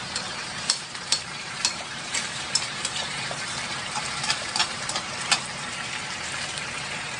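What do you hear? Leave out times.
Spicy octopus and cabbage stir-fry sizzling in a frying pan, a steady hiss.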